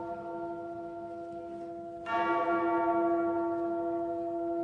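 A large bell tolling: the ringing of one stroke slowly dies away, and a second stroke rings out about two seconds in, with a long, slowly fading hum of several steady tones.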